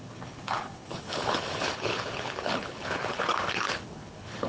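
Crinkling and rustling of packaging as makeup items are handled and dug out of a box, with a cluster of sharp clicks and knocks about three and a half seconds in.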